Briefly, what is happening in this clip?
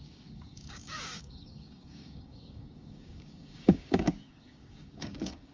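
Fishing tackle being handled in a kayak: a few short knocks and clatters against quiet outdoor background.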